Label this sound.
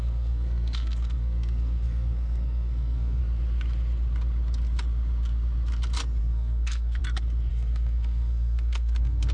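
car engine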